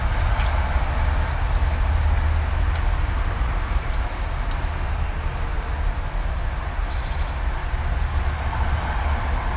all the mornings of the ... - aug 19 2013 monday 07:47